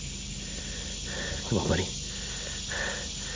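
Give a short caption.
Steady, high-pitched trilling of an insect chorus, with a few short faint tones in between.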